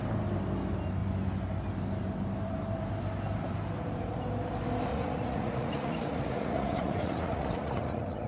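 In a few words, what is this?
freight train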